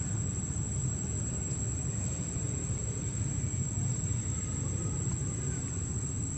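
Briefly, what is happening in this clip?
A steady, high-pitched insect drone over a low background rumble, with a couple of faint clicks.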